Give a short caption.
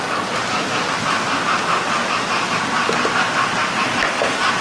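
Several model trains running around a model railway layout: a steady whirring clatter of small motors and wheels on the track.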